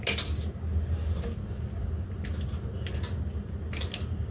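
Kitchen scissors snipping through boiled chicken feet: several sharp snips and clicks, the loudest just after the start, over a steady low hum.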